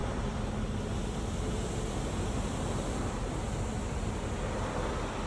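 Steady, continuous rushing noise of a heavy work truck running close by, with street traffic.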